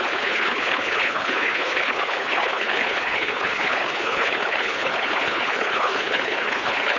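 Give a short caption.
Steady rushing of rainwater runoff flowing down a street gutter along the curb, with rain falling.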